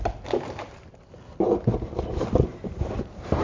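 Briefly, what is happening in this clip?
Packaging being handled in a cardboard box: irregular crinkling and rustling of plastic wrap and cardboard, with a few soft knocks, in several short flurries.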